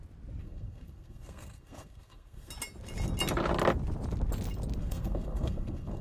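Metal chain links clinking and rattling as the chain is handled, in a run of sharp clicks, with wind rumbling on the microphone that gets louder from about two and a half seconds in.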